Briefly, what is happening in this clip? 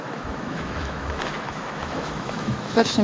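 Steady outdoor background noise, like wind, with no distinct events, growing slightly louder.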